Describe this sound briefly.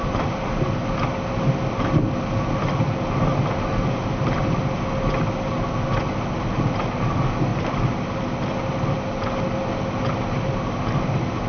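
Box truck cruising at about 68 mph on wet pavement, heard from inside the cab: a steady rumble of engine and road noise with the hiss of tyres on the wet road.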